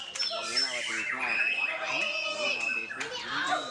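White-rumped shamas singing in competition: a dense, overlapping mix of quick whistles and rising and falling phrases from several birds at once, over a background of people's voices.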